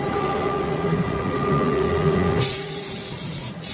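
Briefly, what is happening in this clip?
UG-1325 woodworking CNC router's spindle running with its bit cutting an engraving groove into MDF: a steady whine over cutting hiss.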